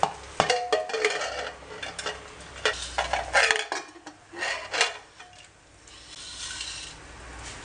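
Aluminium pressure cooker being opened by hand: a run of metal clicks, knocks and scrapes, some ringing briefly, as the lid is twisted by its handle and lifted off.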